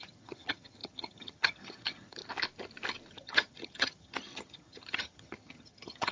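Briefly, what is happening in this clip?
A person chewing firm block cheese, a dense run of wet mouth clicks and smacks.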